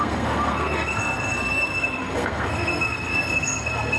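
Street crowd of marchers walking and chatting, with a steady high-pitched squealing tone coming in just under a second in and holding, briefly dipping about halfway.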